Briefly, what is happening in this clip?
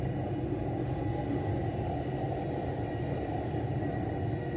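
Dubai Metro train running along its track, heard from inside the car: a steady rumble.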